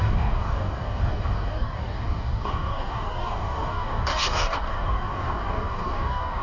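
Low rumble of a double-stack intermodal freight train rolling away on the rails, slowly fading as the last cars recede. A brief sharp clatter about four and a half seconds in.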